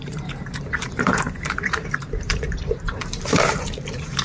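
A piglet and a baby monkey eating fried noodles from a wicker basket: many small wet smacks and chewing clicks, with one louder sharp noise about three and a half seconds in.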